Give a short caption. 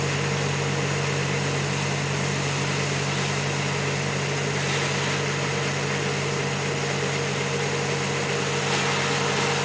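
Steady mechanical drone of machinery running at a constant speed, a low hum with a steady higher tone over it.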